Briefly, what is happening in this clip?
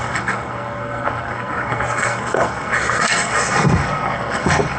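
Irregular knocks, taps and short scrapes from foam-core strips and framing tools being handled on a worktable.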